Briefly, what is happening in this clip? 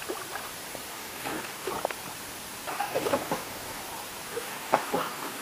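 Hooked wels catfish splashing at the surface beside a float tube's pontoon: a scattered series of short splashes and sloshes.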